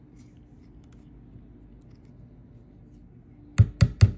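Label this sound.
knocking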